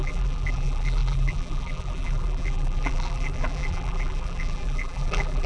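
A car's engine and road noise, steady, with a light regular ticking about two to three times a second.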